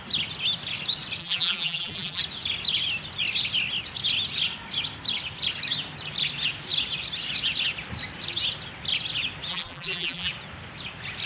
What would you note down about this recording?
Sparrows in the city, spring. Воробьи в городе весной.